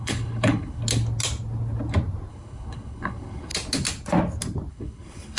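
Torque wrench ratcheting on the camber plate nuts of a BMW M2 strut tower as they are tightened to 24 newton meters: a string of sharp, irregular metallic clicks, the loudest one near the end.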